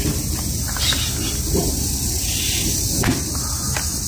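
Black plastic toy dart pistol being handled as a foam dart is loaded: one sharp click about three seconds in, then two lighter clicks near the end, over a steady faint high hiss.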